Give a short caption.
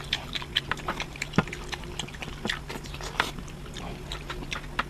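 Two people eating grilled chicken with their hands.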